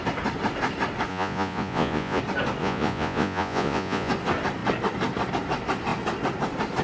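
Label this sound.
background soundtrack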